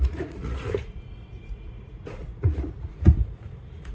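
Corrugated-cardboard packing rustling and scraping inside a cardboard shipping box as a hand pulls it out, in three bursts. The third, about three seconds in, includes a dull thump and is the loudest.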